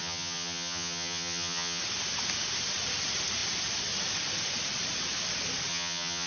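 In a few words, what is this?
ambience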